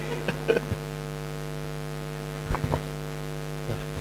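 Steady low electrical mains hum with a faint buzzing edge, with a few faint short sounds about half a second in and again near three seconds.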